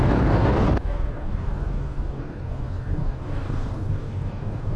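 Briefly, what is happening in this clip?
Wind rushing over the microphone of a moving motor scooter, with the engine running underneath.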